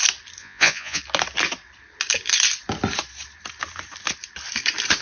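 Thin clear plastic blister packaging being handled, crinkling and clicking in short irregular bursts.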